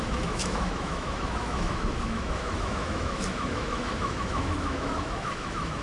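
City street ambience recorded while walking: a steady rumble of traffic and street noise, with a rapid run of short chirps repeating about five times a second.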